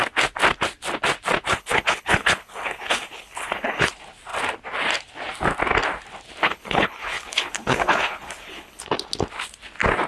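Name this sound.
fingers on microphone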